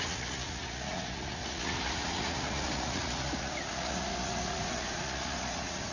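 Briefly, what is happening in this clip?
Mini excavator's diesel engine running steadily, with a whine that wavers in pitch and a few sharp metallic clanks.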